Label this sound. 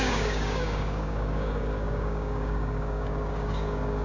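hand vacuum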